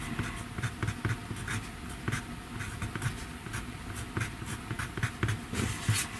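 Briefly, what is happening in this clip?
Handwriting on workbook paper: a steady run of short, quick scratches from the writing tip.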